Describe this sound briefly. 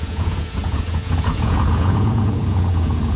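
Turbocharged 5.3-litre GM V8 idling steadily just after start-up, with a fairly stock-sounding idle.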